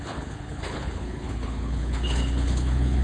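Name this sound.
motorcycle engine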